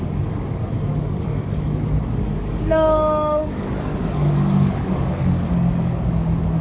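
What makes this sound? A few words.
traffic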